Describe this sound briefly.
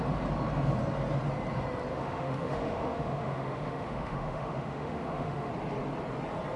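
Car engine and tyre noise heard from inside the car as it creeps down a tight curving parking-garage ramp: a steady low hum.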